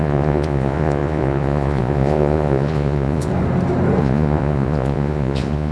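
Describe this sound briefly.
Steady low rumble and hum of outdoor background noise.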